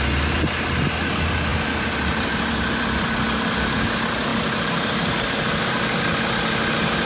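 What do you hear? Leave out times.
Ford Ranger's 3.2-litre five-cylinder turbodiesel idling steadily.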